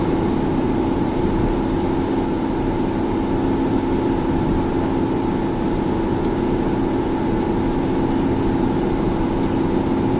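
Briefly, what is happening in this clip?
Steady engine and road noise heard inside a car cruising on an expressway: a constant hum over a low rumble.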